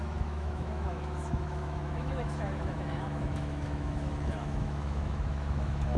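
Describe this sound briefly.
A steady low motor hum.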